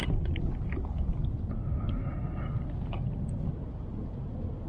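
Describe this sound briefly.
Handling noises in a kayak as a freshly caught largemouth bass is unhooked.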